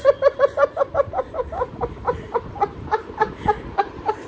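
A long fit of laughter: a rapid run of high-pitched 'ha' pulses, about five a second at first, slowing slightly and fading until it stops near the end.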